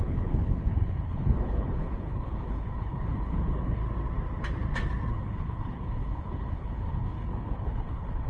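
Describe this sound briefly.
Wind rumbling over a helmet camera's microphone on a moving motor scooter, with the scooter's engine running steadily underneath.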